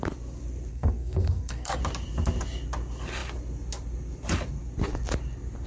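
About ten sharp, irregularly spaced clicks and knocks of RCA cable plugs being handled and pushed into the gold rear-panel jacks of a McIntosh C31V audio/video control center.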